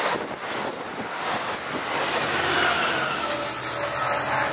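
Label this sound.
passenger train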